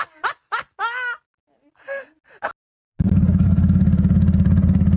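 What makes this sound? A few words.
laughter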